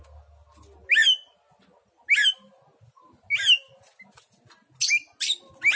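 A myna (jalak) calling in short, sharp squawking whistles, about one a second and coming faster near the end: the call of a bird in breeding condition, asking for a mate.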